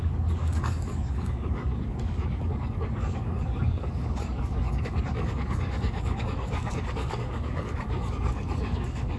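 Labrador retriever panting steadily with its mouth open, over a low steady rumble.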